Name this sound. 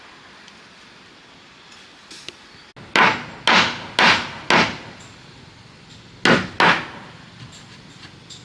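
hammer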